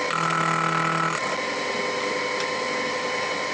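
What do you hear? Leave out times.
Proxxon FF 230 micro mill running, its 6 mm end mill cutting a groove into a silver-steel die blank.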